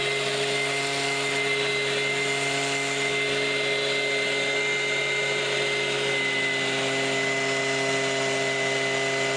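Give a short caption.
Stihl handheld leaf blower running steadily, its engine note and fan whine unchanging, with a high steady whine above the engine sound. The blower has a spray nozzle on its outlet fed from a backpack sprayer, so it is blowing a liquid mist.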